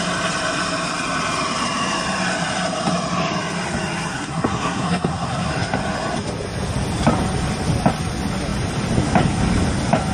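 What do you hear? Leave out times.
Carriage wheels of a moving passenger train on jointed track.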